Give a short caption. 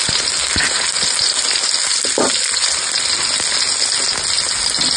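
Food frying in hot oil, a steady sizzle that changes level abruptly a couple of times.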